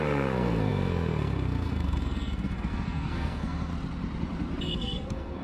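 Bajaj Pulsar NS160 single-cylinder engine through an aftermarket Akrapovic slip-on exhaust: the revs fall away from a held rev over about two seconds, then it settles to a rough, uneven idle burble.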